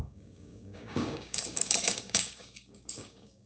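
Small hard plastic makeup items being handled, clicking and rattling together in a quick cluster about one and a half seconds in, after a dull bump of movement near the start.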